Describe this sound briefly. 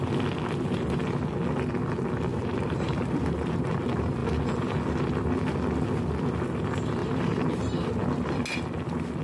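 Young jackfruit pieces cooking in a hot wok, with a steady sizzle and simmer and small clacks of a wooden spatula stirring them.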